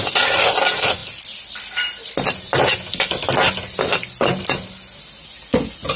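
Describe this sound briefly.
Whole cumin and cardamom sizzling in hot oil while a slotted spatula stirs them and scrapes against the pan: tempering the spices.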